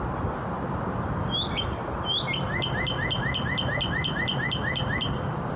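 Male northern cardinal singing: two slurred whistles, then a fast run of about a dozen repeated chirps, some five a second, that stops shortly before the end.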